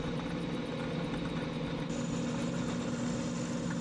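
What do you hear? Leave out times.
Metal lathe running steadily, its motor and spinning chuck giving a constant hum while a cutoff tool parts thin spacer washers from bar stock.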